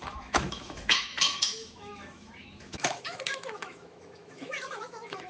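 Objects handled on a tabletop: a few sharp knocks and clicks, with plastic rustling as a clear plastic pack of combs is picked up. A faint voice speaks in the second half.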